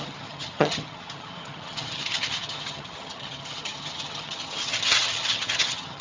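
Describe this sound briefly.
Thin plywood pieces knocked and set down on a cardboard box, with wax paper crinkling as the wood is lifted and moved.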